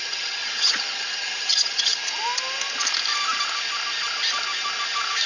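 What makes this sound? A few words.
3D printer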